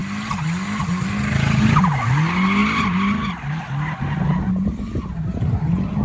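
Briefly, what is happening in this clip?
Turbocharged Chevrolet Chevette drifting, its engine revving up and down over and over as the throttle is worked.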